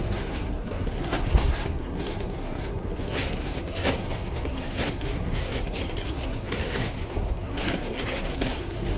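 Irregular rustling and crinkling of clothing being handled and folded, with a steady low hum underneath.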